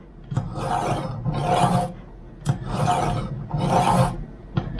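Kitchen knife drawn through the ceramic rods of a Vulkanus G2 knife sharpener: four rasping scrapes, about one a second, with a faint metallic ring. This is the final polishing stroke on the ceramic that finishes the edge.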